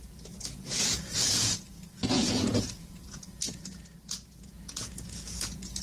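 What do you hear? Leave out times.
Paper and cardboard packaging being handled: a manila envelope and a cardboard comic mailer rustling and crinkling in irregular bursts, with scattered small clicks and taps.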